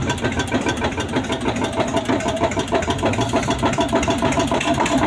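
Eicher 242 tractor's two-cylinder air-cooled diesel engine running with a steady, even firing beat, having started on the first try.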